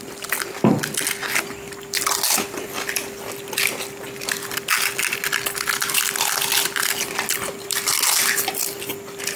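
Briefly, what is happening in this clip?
Crisp, hollow fried puri shells of pani puri crunching as several people bite into them and chew, in quick irregular crunches.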